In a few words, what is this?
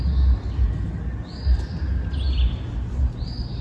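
woodpecker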